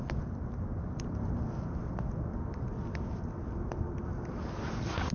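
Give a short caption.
Wood bonfire burning.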